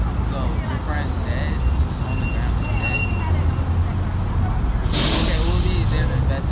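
Outdoor background: a steady low rumble with faint distant voices and chirps, cut by one brief loud hiss about five seconds in.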